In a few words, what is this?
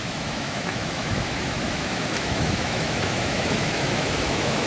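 stream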